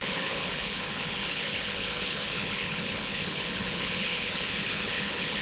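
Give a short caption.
CNC machining centre milling a metal mould cavity with a small end mill during finishing passes: a steady hiss of cutting with a constant tone running under it.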